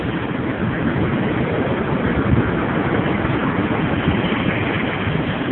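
Steady rushing noise of wind and sea, even throughout with no distinct events.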